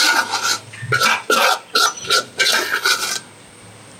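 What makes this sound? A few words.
spoon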